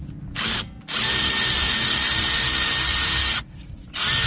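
Milwaukee cordless extended-reach ratchet spinning a brake caliper bolt out: a short blip about half a second in, a steady run of about two and a half seconds that stops suddenly, then it starts again near the end.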